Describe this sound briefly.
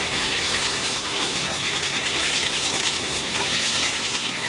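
Class 35 Hymek diesel-hydraulic locomotive D7076 hauling the train at speed, its Maybach V16 engine note faint under a steady rush of wind over the microphone held out of the coach window, with the rolling of the train on the track.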